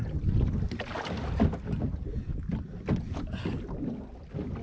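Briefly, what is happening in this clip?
Wind buffeting the microphone and choppy water slapping against a small wooden boat's hull, in an irregular low rumble, with indistinct voices now and then.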